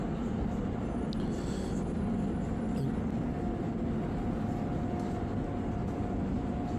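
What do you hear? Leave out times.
Steady rumbling hum of a large, empty airport terminal hall.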